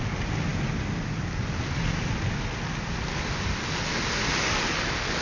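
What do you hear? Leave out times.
Rain and gusting wind of a Kalbaishakhi (nor'wester) storm.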